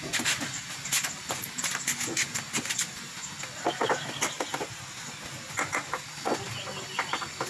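Scattered sharp clicks and light metal knocks from hands working at the upper mount of a YOKO motorcycle rear shock absorber, irregular and unhurried, with a few louder clacks about six seconds in.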